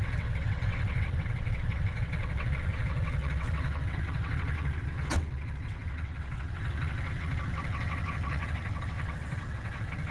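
Oldsmobile 5.7-litre (350) V8 diesel engine idling steadily. About halfway through, a single sharp thump as the car's door is shut.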